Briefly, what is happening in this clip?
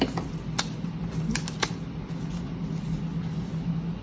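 Light paper handling as construction-paper legs are pressed onto a paper plate.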